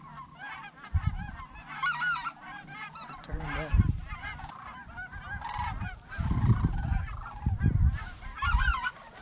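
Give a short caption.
A flock of geese honking overhead, many overlapping calls throughout. Low rumbles on the microphone come now and then.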